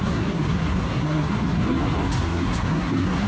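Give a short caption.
Airbus A320 jet engines heard as a steady, even rush while the airliner flies over, with a low hum from road vehicles underneath.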